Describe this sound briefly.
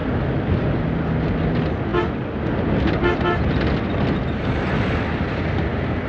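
Intercity bus cruising at highway speed, heard from inside the driver's cab: a steady mix of engine rumble and tyre and road noise.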